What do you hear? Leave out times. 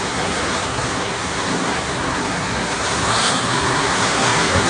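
Steady wind buffeting the microphone over water washing along the hull of a passing oil tanker.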